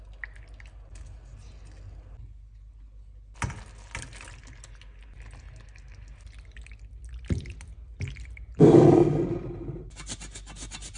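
Cooking sounds from a stainless steel skillet of thick tomato sauce: wet stirring and squelching with scattered utensil clicks. Late on comes a loud knock with a short ringing tail, followed by a quick run of rattling clicks.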